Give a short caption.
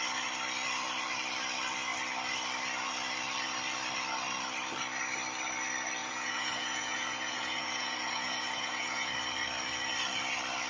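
Small electric motor of a DIY toy tractor running steadily, turning a mini flour mill through a drive shaft as it grinds grain into flour.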